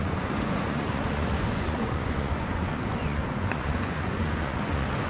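Steady wind buffeting the microphone: an uneven low rumbling noise, with a few faint clicks.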